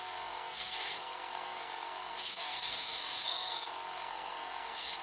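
Handheld rotary tool grinding against a brake caliper to clean off rust, in four bursts of harsh, high-pitched grinding, the longest about a second and a half.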